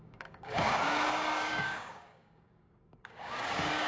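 Handheld hair dryer starting twice, its motor whine rising as it spins up. The first run cuts out after about a second, and it starts again near the end: a poor electrical contact that keeps it from staying on.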